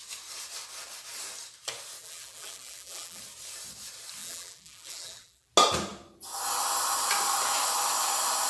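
A sponge scrubs an aluminium pot with soapy paste in soft rubbing strokes. About five and a half seconds in there is a sharp knock, and then a kitchen tap runs steadily while the pot is rinsed under it.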